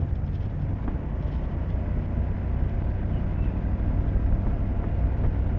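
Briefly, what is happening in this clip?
Honda scooter being ridden: a steady low rumble of engine and wind noise.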